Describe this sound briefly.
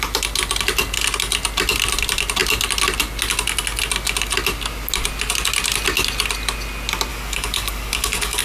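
Touch-typing at about 65 words a minute on a Leopold FC750R tenkeyless mechanical keyboard with Cherry MX Brown tactile switches and PBT doubleshot keycaps.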